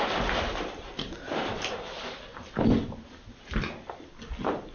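Footsteps scuffing over debris on a concrete basement floor, with a few dull thuds, the loudest about three seconds in.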